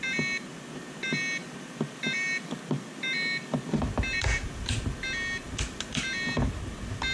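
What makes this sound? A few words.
RC transmitter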